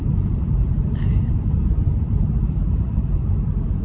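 Steady low rumble of road and engine noise heard inside a car's cabin while driving at freeway speed.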